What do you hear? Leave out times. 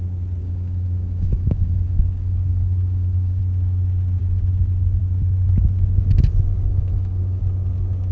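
Steady low drone of a Tesla charging at a Supercharger, heard from inside the cabin while the battery is being heated and charged.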